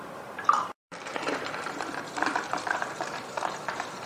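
Milk poured from a plastic jug into a narrow-necked glass bottle: a run of small irregular gurgles and clicks, starting after a brief drop-out about a second in.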